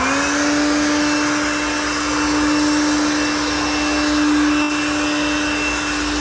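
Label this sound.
air blower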